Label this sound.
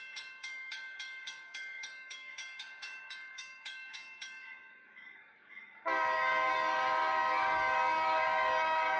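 train horn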